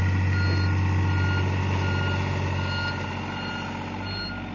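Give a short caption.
John Deere 35G compact excavator's diesel engine running under varying load, rising and falling.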